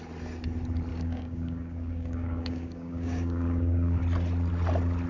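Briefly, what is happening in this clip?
Small boat's motor running steadily with a low hum, growing louder.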